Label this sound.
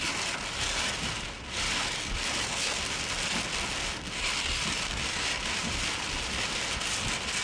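rain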